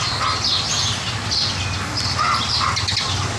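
Small birds chirping in short scattered calls, with a quick run of sharp clicks about two and a half seconds in.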